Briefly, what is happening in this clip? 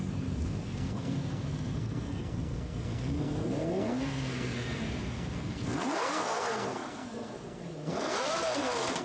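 Lamborghini Gallardo's V10 engine running with repeated short blips of the throttle that rise and fall.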